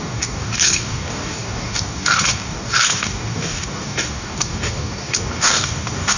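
Close-up chewing of grilled water snake: a handful of crisp crunches at irregular intervals, with small wet clicks of the mouth between them.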